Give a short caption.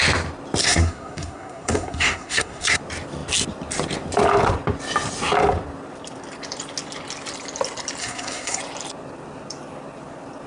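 Kitchen knife cutting raw apple and a hard carrot on a wooden cutting board.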